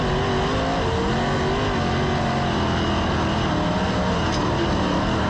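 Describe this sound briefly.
Sprint car's V8 engine at full race pace, heard on board.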